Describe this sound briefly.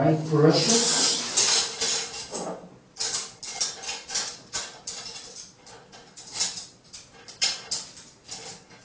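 Scattered light clicks, clinks and taps of small hard painting tools being handled and set down.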